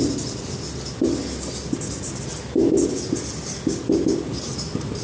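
Marker pen writing on a whiteboard: faint squeaks and scratches with a series of short, irregular taps as the letters and numbers are drawn.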